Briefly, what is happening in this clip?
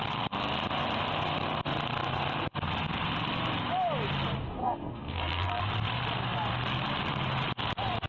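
Demolition derby cars' engines running and revving under a steady wash of crowd voices and shouts. The sound is loud throughout, with two brief dropouts in the recording.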